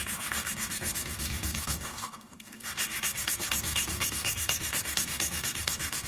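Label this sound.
sandpaper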